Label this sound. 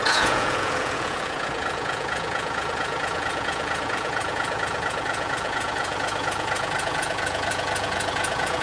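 truck engine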